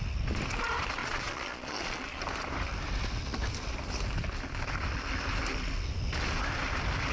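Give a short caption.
Mountain bike riding down a trail.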